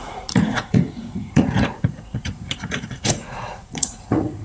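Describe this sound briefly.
Plastic push clips being pried out of a car's inner wheel-arch liner: a string of irregular sharp clicks and snaps, a few of them louder.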